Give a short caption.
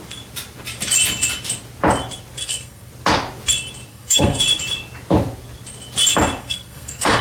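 Cowbell struck over and over in play with an African grey parrot.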